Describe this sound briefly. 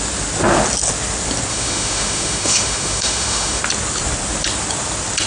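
Crispy hot-chili fried seaweed sheet being bitten and chewed: about ten short, sharp crunches scattered irregularly.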